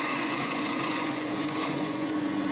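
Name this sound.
wood lathe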